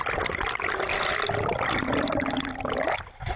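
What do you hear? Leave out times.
Sea water lapping and gurgling around a kayak, heard from a camera at the waterline.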